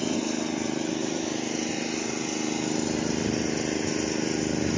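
An engine running steadily at a constant speed, a loud even drone with no revving.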